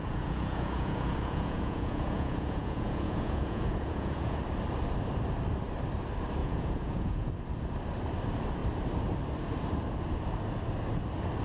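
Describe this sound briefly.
Steady wind rush on the microphone of a moving motorcycle, with the motorcycle's engine and road noise running underneath and its pitch drifting gently with speed.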